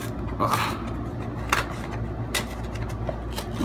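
A small cardboard candle box being ripped open along its glued seam by hand: card rubbing and scraping, with a few short, sharp tearing snaps.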